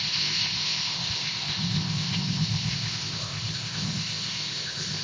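Potato jalebi batter sizzling steadily in hot ghee as it is piped into the kadhai in coils, with a low steady hum underneath.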